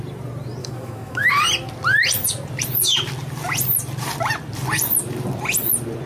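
A newborn macaque crying: about six shrill squealing calls in quick succession, each sweeping up in pitch and falling away again. These are the distress calls of an infant left without its mother.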